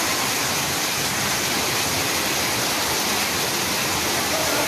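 Fountain water from a dome-shaped bell jet and small spray jets splashing steadily into its pool.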